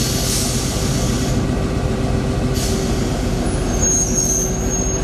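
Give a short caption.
CP class 1400 diesel locomotive running slowly past with its train, its engine's deep rumble growing loudest as it passes close, with a faint rising whine as it gathers speed.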